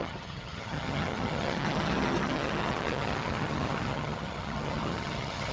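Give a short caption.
Small sea waves breaking and washing up a pebble beach.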